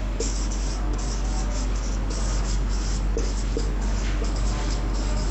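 Marker pen writing on a whiteboard: a run of short, high strokes of the felt tip, one after another with brief gaps, as words are written out by hand.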